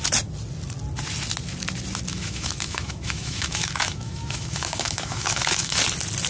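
Plastic packaging crinkling and crackling as hands unwrap a glass pot lid from clear plastic and bubble wrap, in quick irregular crackles that come thickest near the middle and toward the end.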